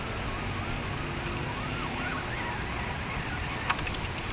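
Wind rumbling on the microphone, with a faint tone wavering up and down in the background and a single sharp click near the end.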